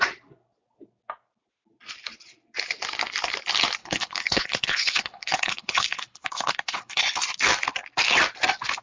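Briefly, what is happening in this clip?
Plastic wrapper of a 2014 Donruss baseball card pack being torn open and crinkled by hand.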